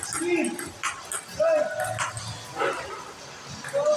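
Table tennis ball clicking off paddles and the table during a rally, with short, rising-and-falling whining cries over it.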